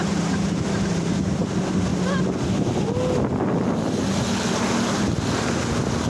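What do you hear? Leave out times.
Speedboat's engine running steadily under way, over rushing water and wind buffeting the microphone.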